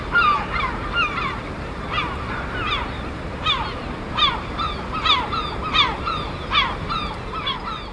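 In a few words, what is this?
birds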